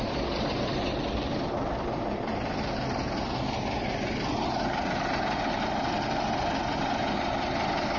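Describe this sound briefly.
Diesel engine of a steel-drum road roller running steadily as it compacts loose stone chips.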